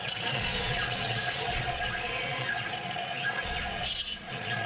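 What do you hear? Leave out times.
CNC router carving a wooden bowl: a steady high spindle whine, with the stepper motors' whine gliding up and down in pitch over and over as the cutter sweeps back and forth.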